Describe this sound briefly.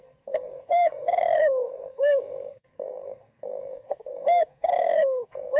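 Dove calls mixed together.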